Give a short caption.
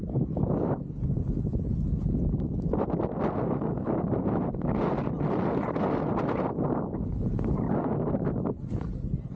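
Wind rushing over the camera microphone while skiing downhill through fresh snow, with the skis hissing on the snow.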